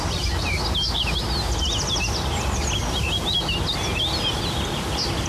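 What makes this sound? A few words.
songbird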